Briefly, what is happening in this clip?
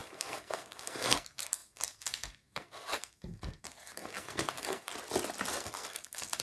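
Packaging of a diamond painting kit being worked open by hand: irregular crinkling, rustling and tearing of the box and its wrapping.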